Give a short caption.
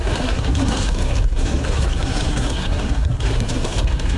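Wind rumble on the microphone and tyre noise on dirt as a Yeti SB75 mountain bike rolls down a trail, with frequent small rattles and knocks from the bike over bumps.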